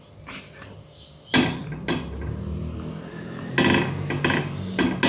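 Kitchenware being handled as rotis are set aside: a sudden knock about a second in, a low shuffling rub, then a few sharp clinks and knocks near the end, like plates or a knife knocking on a plate.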